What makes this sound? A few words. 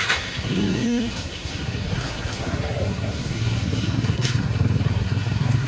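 vehicle engine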